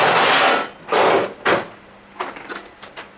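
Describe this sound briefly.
Off-camera rummaging for another baking tray: a drawer sliding open and shut, with scrapes and clatters of kitchenware.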